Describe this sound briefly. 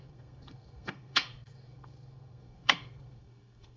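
Wooden puzzle pieces clacking as they are set and tapped into their wooden tray.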